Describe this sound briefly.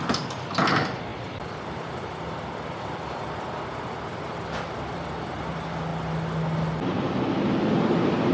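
Semi-truck running, heard from inside the cab.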